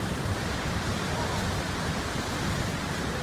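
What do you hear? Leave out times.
Sea surf washing and breaking on a rocky shore, a steady rush of noise, with wind rumbling on the microphone.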